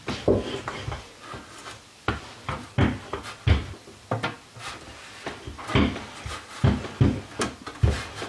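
Cut-out cookie dough being handled: irregular soft knocks and taps, one or two a second. Heart shapes are lifted off a wooden board and laid down on a paper-lined baking tray.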